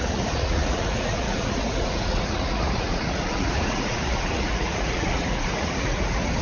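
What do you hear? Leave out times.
Berdan River waterfall and rapids rushing, a loud, steady wash of white-water noise with a deep rumble underneath.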